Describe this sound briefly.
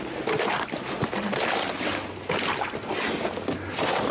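Footsteps of a person walking over rough swamp ground.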